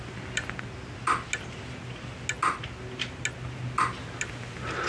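AgriOtter 2-joule electric fence energizer pulsing: a series of sharp, not very loud ticks, the stronger ones a little over a second apart with fainter ticks between them.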